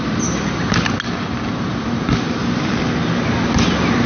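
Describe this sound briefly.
About five short sharp clicks, spread out, over steady low background noise: a long-nosed butane utility lighter being clicked and held to a Roman candle's fuse, which will not catch.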